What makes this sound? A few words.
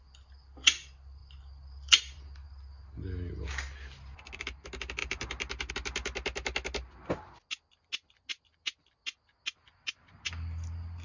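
cutter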